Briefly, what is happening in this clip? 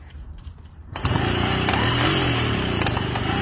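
1969 Komar 232 moped being pedalled on its stand to turn its two-stroke engine over, without it catching.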